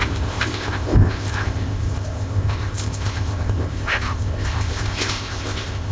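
A denim coat rustles as it is handled and pulled on, in short scratchy bursts over a steady low hum. There is a single bump about a second in.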